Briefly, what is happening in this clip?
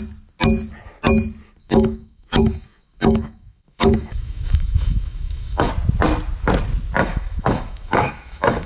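Axe blows on wood, struck in a steady rhythm.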